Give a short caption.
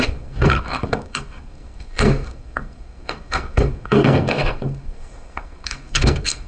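A string of sharp clicks and knocks as the self-captured trigger-pack pins are punched out of an IWI X95 rifle.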